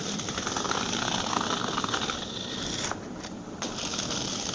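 Small battery-powered vibrating robot bug toy buzzing and rattling in fast ticks as it skitters across a hard floor. It is briefly quieter a little past halfway.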